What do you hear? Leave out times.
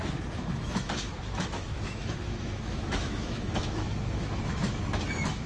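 Passenger coaches rolling over a railway turnout, their wheels clicking irregularly as they cross the switch points and rail joints.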